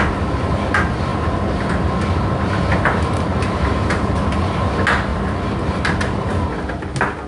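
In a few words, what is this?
tumble dryer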